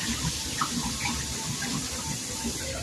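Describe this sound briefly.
Kitchen faucet running into a metal pot in the sink as rice is rinsed, with a few sharp knocks of the pot against the sink.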